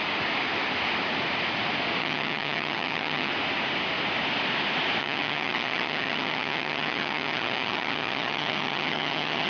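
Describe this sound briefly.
Sea waves washing up onto the shore, a steady rushing noise that stays even throughout, with no separate breakers standing out.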